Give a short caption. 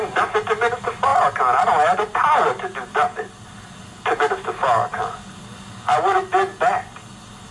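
Only speech: a voice talking in phrases with short pauses.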